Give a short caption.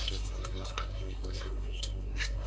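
Lemon juice dripping and trickling from a hand-held metal lemon squeezer onto raw chicken pieces in a bowl, heard as faint scattered drips and ticks over a steady low hum.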